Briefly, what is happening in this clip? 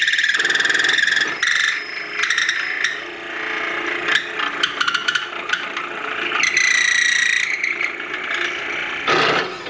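A 12 mm drill bit in the lathe's tailstock chuck boring into a spinning purpleheart pen blank. The bit gives off a high squealing tone with a fast pulsing chatter.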